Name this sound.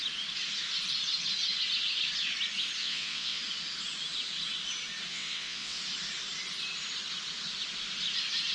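birds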